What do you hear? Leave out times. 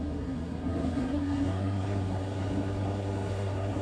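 Caterpillar 12M motor grader's diesel engine running under load as its blade spreads stony fill.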